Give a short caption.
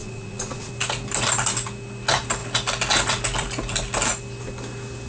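Typing on a computer keyboard.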